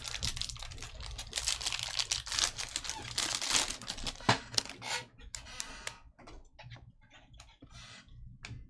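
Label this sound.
card pack wrapper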